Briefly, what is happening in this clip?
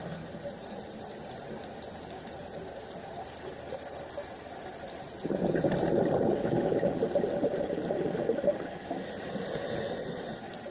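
A scuba diver breathing through a regulator underwater.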